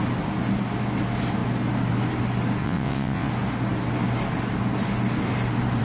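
Marker pen drawing on paper: faint, short scratchy strokes as circles and lines are drawn, over a steady low hum.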